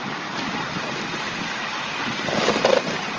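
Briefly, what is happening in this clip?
5-inch gauge live steam model of an LNER Peppercorn A1 locomotive on the move, heard from the riding car as a steady rushing noise with no distinct exhaust beats.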